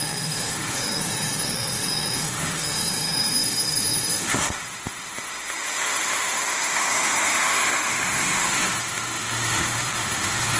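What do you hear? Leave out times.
Fiber laser cutting machine at work on steel sheet.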